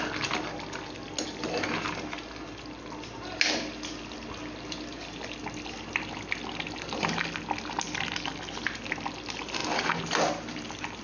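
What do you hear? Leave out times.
Thick chicken masala gravy boiling in an open aluminium pressure cooker, bubbling and popping irregularly.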